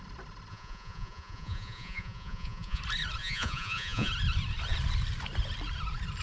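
Wind buffeting the microphone in a steady low rumble, joined about two and a half seconds in by a high, wavering chirping that runs on with a few light clicks.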